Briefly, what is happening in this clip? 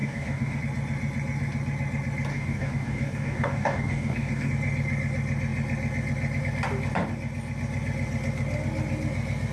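1979 Pontiac Trans Am's 403 Oldsmobile V8, bored .030 over with a mild cam and breathing through headers and Flowmaster mufflers, idling with a regular pulse as the car rolls slowly.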